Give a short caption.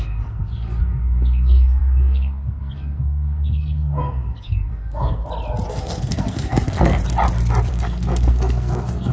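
A dog barking.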